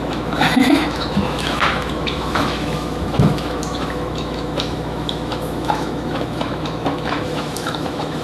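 Close-miked eating sounds: chewing and mouth noises with scattered small clicks and taps as king crab meat is eaten. The sharpest click comes about half a second in, and a low thump follows about three seconds in.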